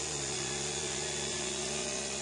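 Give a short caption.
Small petrol lawn mower engine on a remote-control tracked mower, running steadily with its blade turning.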